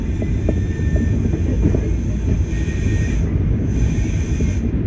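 Class 104 diesel multiple unit's underfloor diesel engines and running gear rumbling steadily as the train rolls slowly into the platform, heard from the driver's cab. Scattered knocks from the wheels and track, and a faint brief high squeal about half a second in and again about two and a half seconds in.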